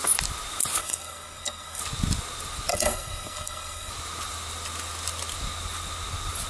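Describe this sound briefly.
Scattered metal clinks and knocks as a small folding steel camp stove's wire grate is handled and a metal pot is set on it: a few sharp clanks spread apart.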